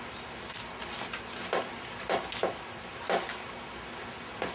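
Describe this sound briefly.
Gloved hands handling hydraulic flat-tappet lifters at their cardboard boxes: scattered light clicks and taps of small metal parts, with rustling in between, starting after a brief silence.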